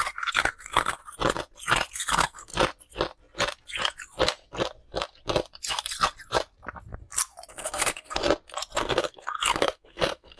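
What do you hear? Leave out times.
Ice being bitten and crunched close to the microphone.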